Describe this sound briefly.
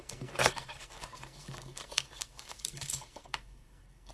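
A trading-card box being torn open and its contents handled: cardboard tearing and foil packs and cards crinkling, in a run of short rustles and snaps.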